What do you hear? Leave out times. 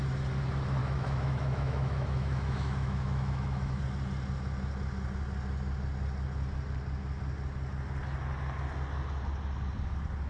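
Heavy-duty pickup truck's engine running steadily with a deep, even hum while it pulls a flatbed trailer loaded with a shipping container, slowly getting quieter.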